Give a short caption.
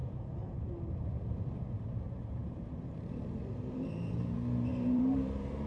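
Street ambience of indistinct voices over a steady low rumble.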